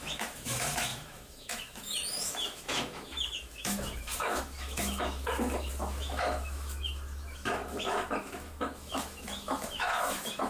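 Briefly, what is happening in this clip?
Broody mother hens clucking in short, repeated calls, the food call to their chicks.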